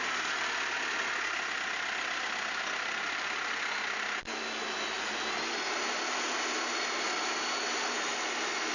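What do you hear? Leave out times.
Vehicle engine running steadily.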